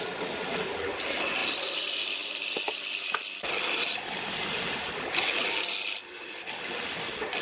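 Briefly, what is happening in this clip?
Wooden rails knocking together as they are handled on a table.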